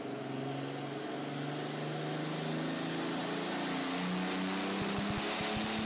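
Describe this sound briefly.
Big-turbo VR6 engine in a Mk4 Volkswagen Jetta making a full-throttle dyno pull.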